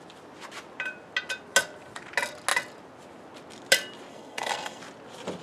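A series of sharp metallic clinks and knocks with a short ring, from a steel socket wrench being handled and fitted onto bolts on a Model T flywheel. The loudest knocks come about one and a half seconds in and again about three and a half seconds in.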